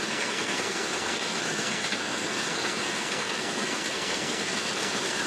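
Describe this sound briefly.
Loaded coal hopper cars of a long freight train rolling past, a steady rumble and clickety-clack of wheels over the rail, with a few faint, brief squeals of wheel flanges.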